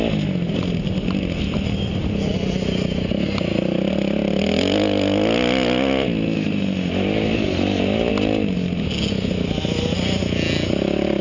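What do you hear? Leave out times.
Kawasaki KX250F four-stroke single-cylinder motocross engine under hard throttle, its revs climbing and dropping over and over as it is ridden through gears and corners, with a steady rush of wind noise underneath.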